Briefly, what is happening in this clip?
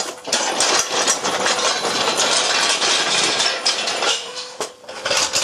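Steel engine hoist being wheeled away over concrete on its casters.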